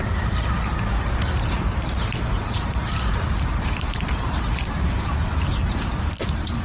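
Outdoor park ambience: a steady low rumble with scattered light clicks, and faint bird calls now and then.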